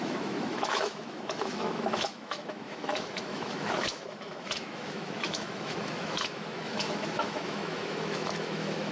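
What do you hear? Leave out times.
A wooden-framed wire-mesh animal trap being stamped flat underfoot: a series of irregular sharp cracks and snaps as the frame breaks and the mesh is crushed.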